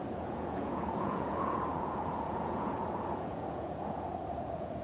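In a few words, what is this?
wind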